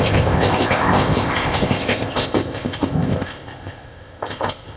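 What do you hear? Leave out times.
KiHa 187 series "Super Oki" limited-express diesel railcar approaching and passing close by. Its engine rumble builds.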